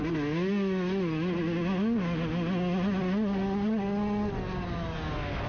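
Yamaha YZ125 single-cylinder two-stroke dirt bike engine under riding load. It revs up just after the start and is held high with small rises and dips of the throttle, then the revs fall away in the last second and a half as the throttle is rolled off.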